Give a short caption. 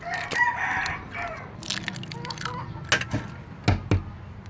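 Eggs tapped and cracked on the rim of a ceramic bowl with sharp single clicks.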